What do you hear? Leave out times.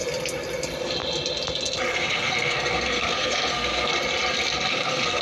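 Tap water running in a steady stream onto sliced raw potatoes in a plate as hands rinse them, the water splashing off the plate.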